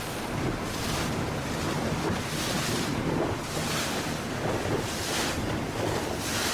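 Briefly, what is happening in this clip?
Small open tour boat under way: the outboard motor's steady drone under wind buffeting the microphone and water rushing past the hull.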